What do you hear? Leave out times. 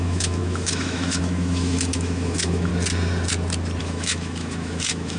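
Kitchen scissors snipping through a rolled bundle of ramson (wild garlic) leaves.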